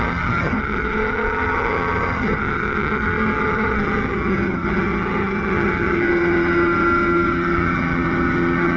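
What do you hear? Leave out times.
Honda sport motorcycle engine at racing speed, heard onboard.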